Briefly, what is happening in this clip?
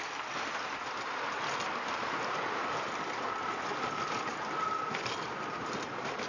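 Wooden roller coaster train running along its wooden track: a steady, loud rumble and clatter of the cars' wheels.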